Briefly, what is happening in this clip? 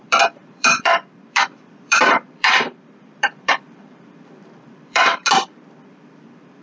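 Short, irregular clinks and knocks of mushrooms and a utensil being handled in a glass baking dish, about fifteen separate sounds with pauses between them.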